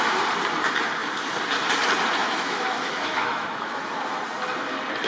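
Ice hockey play: skates scraping steadily on the ice, with a few sharp clacks of sticks and puck, about a second in, near two seconds and near the end.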